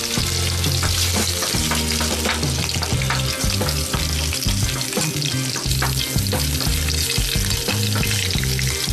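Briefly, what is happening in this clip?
Pieces of fish frying in hot oil in a metal pan, a steady sizzle and crackle.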